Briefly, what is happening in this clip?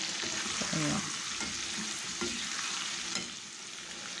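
Battered chicken pieces deep-frying in hot oil in a stainless steel pan: a steady sizzle with a few small clicks.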